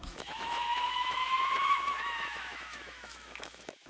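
A man's long high-pitched vocal 'woo', held and rising slowly, then bending and gliding down before it ends, with light knocks from gear being handled.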